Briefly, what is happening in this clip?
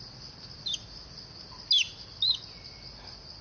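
Forest insect chorus.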